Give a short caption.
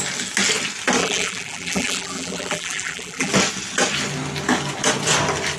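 A metal ladle scraping and knocking against a frying pan as pumpkin chunks and onions are stirred in hot oil, with a soft sizzle underneath.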